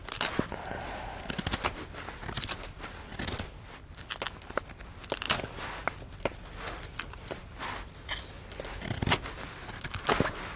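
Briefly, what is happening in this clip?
Knife whittling a piece of split wood.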